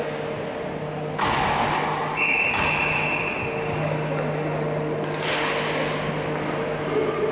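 Ice hockey play in an arena: a loud crack echoing through the rink about a second in, then a referee's whistle blown once for about a second and a half, with another sharp knock under it. Further clatter of play follows, over the rink's steady low machinery hum.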